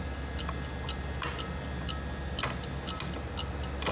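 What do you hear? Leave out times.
Marine chronometer by Dent, c.1900, ticking: steady, evenly spaced ticks from its movement.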